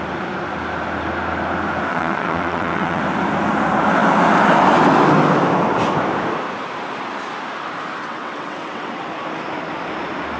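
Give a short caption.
Road traffic going by, among it a fire rescue truck's engine as the truck pulls away along the street.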